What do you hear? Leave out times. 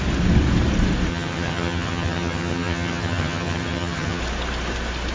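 Steady rain falling.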